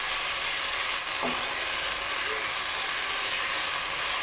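Spice paste with yogurt sizzling steadily in hot oil in a non-stick pan, stirred and scraped with a wooden spatula. This is the bhuna stage: the masala is being fried down until the oil separates.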